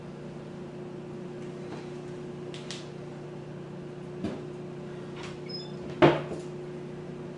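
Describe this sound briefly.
Microwave oven running with a steady hum while heating sauce. About six sharp knocks break in now and then.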